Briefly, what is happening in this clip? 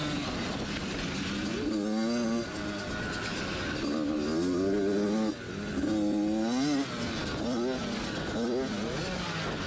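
Small Yamaha two-stroke dirt bike engine, heard up close from the handlebars, revving up and falling back again and again as it is ridden around a motocross track, with other small dirt bikes running alongside.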